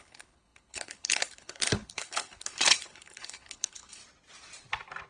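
Crinkling and tearing of the wrapper of a LOL Surprise Confetti Pop ball being peeled off and handled, in irregular crackles that are loudest about a second to three seconds in.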